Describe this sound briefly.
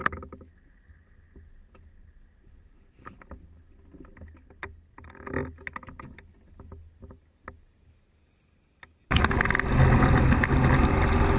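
Knocks, creaks and rustling from people moving about and climbing into the seats of a weight-shift microlight trike, close to its frame.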